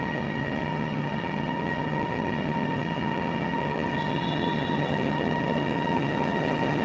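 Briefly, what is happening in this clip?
China Railways CRH3 (Siemens Velaro) high-speed electric train pulling into the station and running along the platform. A steady whine of several high tones sinks slowly in pitch as the train slows, over a rumble that grows louder as it comes close.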